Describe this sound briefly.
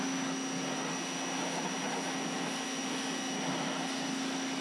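A 2200 PSI pressure washer running steadily while its water jet sprays mud off an ATV: a steady motor-and-pump hum with a high whine over the hiss of the spray.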